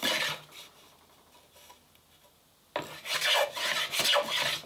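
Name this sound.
hand plane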